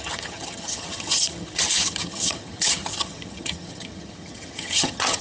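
Tarot cards being shuffled by hand: quiet papery slaps and slides that come in two bursts, about a second in and again near the end.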